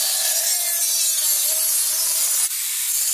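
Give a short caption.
Electric angle grinder with an abrasive cut-off disc cutting into a cement shell: a steady loud grinding hiss over the motor's whine, which sags and recovers again and again as the disc bites and eases.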